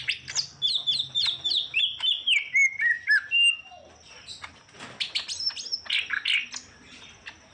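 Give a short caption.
Caged greater green leafbirds (cucak ijo) singing loudly in about five bouts. Each bout opens with a falling note and runs into a fast string of repeated notes.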